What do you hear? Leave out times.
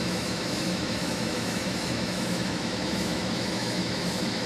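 Spray-booth extractor fan running with a steady whir and low hum, with the airbrush's air hissing on and off.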